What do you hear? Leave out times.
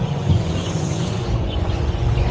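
Small electric tour boat under way, its motor giving a steady low hum with a faint wavering whine above it.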